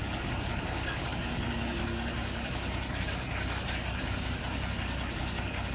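Vehicle engine running steadily at low speed, heard from inside the cabin as an even low rumble with a noisy hiss over it.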